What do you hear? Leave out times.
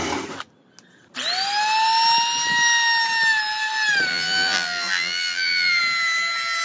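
A compact trim router cuts into a pine board. After a few knocks and a brief rushing noise.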